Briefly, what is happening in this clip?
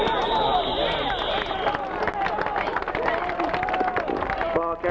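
Sideline spectators shouting and cheering, many voices overlapping.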